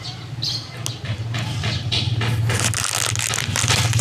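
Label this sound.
motorcycle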